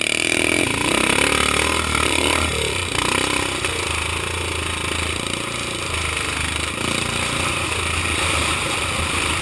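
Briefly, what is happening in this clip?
Vintage 500 cc motocross motorcycle engine, heard from the bike itself as it is ridden hard round a dirt track.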